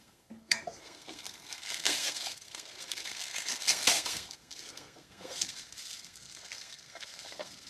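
Stainless steel dog bowls being handled on a kitchen counter while dog food is dished out: irregular clinks and scraping, starting with a sharp click about half a second in.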